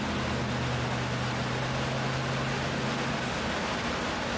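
Vacuum truck's suction tube drawing water and debris out of a stormwater separator chamber: a loud, steady rushing. Under it runs a low engine hum that dips in pitch just after the start and partly drops away near three and a half seconds in.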